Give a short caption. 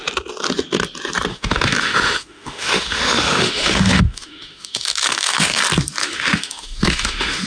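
Tape wrapping on a parcel being slit and torn open with a Spyderco Tenacious folding knife: irregular crinkling and ripping.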